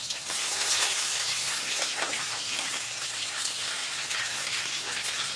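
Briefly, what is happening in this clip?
Onion and potato pieces frying in hot oil in an iron kadai.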